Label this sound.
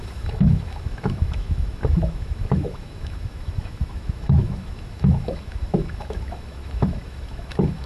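boat hull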